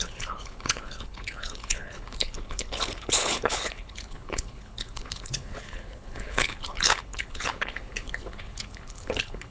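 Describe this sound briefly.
Cooked crayfish shells cracking and crunching as they are broken open and peeled by hand, with chewing in between. Close to a clip-on microphone, the sounds come as irregular crackles and clicks, some clustered in quick runs.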